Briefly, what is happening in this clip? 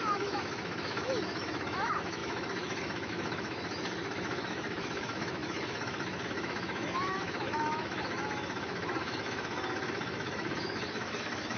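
A farm tractor's diesel engine running steadily while the tractor is driven.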